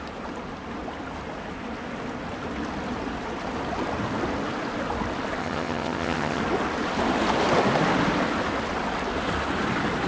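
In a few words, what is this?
ocean waves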